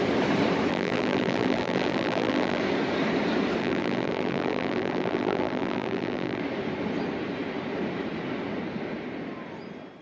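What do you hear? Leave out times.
Freight train's container wagons rolling past on the rails.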